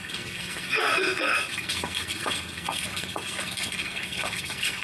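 A man coughs twice in quick succession about a second in. Faint scattered taps follow.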